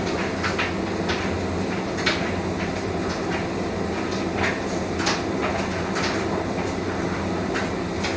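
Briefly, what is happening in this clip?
Hotpoint tumble dryer running: a steady motor and drum hum as the clothes tumble, with irregular light clicks and knocks from the load hitting the drum.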